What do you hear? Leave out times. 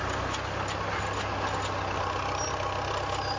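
Priestman Tiger cable excavator working: its engine running.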